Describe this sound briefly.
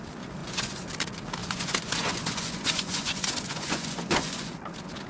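Masking tape and masking paper being peeled off a car's freshly painted body and bunched up: intermittent crinkling and tearing with scattered sharp clicks, coming in bursts.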